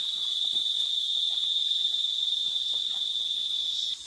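Steady, high-pitched chorus of insects, likely crickets, that cuts off suddenly near the end.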